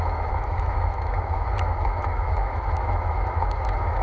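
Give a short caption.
Wind buffeting and road noise from a bicycle rolling on wet pavement, picked up by a handlebar-mounted GoPro Hero 4.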